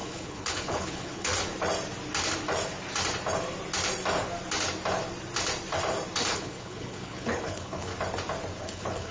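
Wooden spatula knocking and scraping against a nonstick pan while stirring a thick semolina, sugar and water mixture, two or three knocks a second for most of the time and fewer near the end, over a steady low hum.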